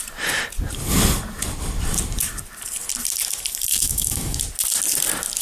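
A foil trading-card booster pack crinkling and being torn open by hand, the crackle densest in the second half, with loose cards being handled and a few low handling thumps before it.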